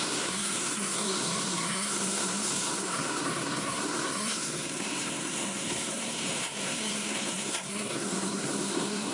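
An engine running steadily under a dense hiss, with two brief knocks in the second half; it cuts off abruptly near the end.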